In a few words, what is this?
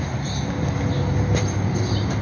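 ambient noise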